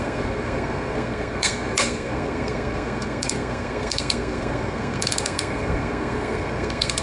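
Click-type torque wrench tightening intake manifold bolts on a Chevy 350 small-block. Two sharp clicks come close together about one and a half seconds in, then short runs of faint ratchet ticks as the handle is worked back and forth.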